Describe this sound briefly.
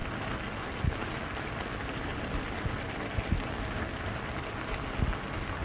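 Fusilli tuna pasta with tomato sizzling in a stainless steel pan: a steady crackling hiss with a few sharp pops.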